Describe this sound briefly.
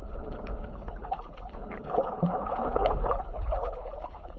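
Muffled water sound picked up by a camera in the sea: sloshing and gurgling with many small clicks and crackles over a low rumble.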